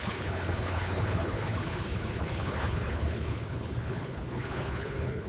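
A motor vehicle engine running steadily close by, a low rumble under a broad rush of noise that swells briefly about halfway through and again near the end.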